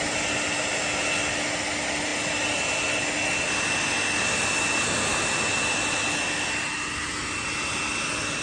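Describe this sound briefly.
Steady rushing noise of a running motor-driven fan, with a faint low hum and a thin high whine that come and go.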